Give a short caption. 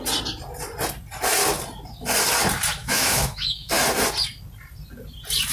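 Electrical wires being pulled hand over hand through a conduit.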